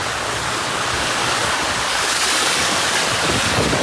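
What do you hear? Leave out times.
Vehicles driving through deep standing water on a flooded road, their tyres throwing up spray with a rushing, splashing hiss that swells as each one passes.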